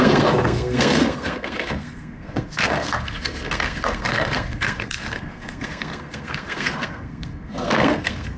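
Plastic fog light bezels being handled in a cardboard box: rustling cardboard and light plastic knocks and clatter, with louder scrapes about a second in and near the end.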